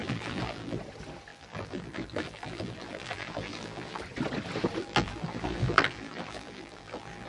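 Wind buffeting the microphone and choppy sea water slapping against a small fishing boat's hull, with scattered knocks and rattles as the fish is reeled up to the boat.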